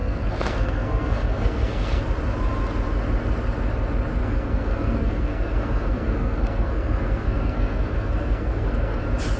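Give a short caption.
Steady low rumble of a large mining haul truck's diesel engine, heard from inside the cab.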